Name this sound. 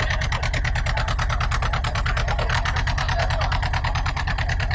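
boat motor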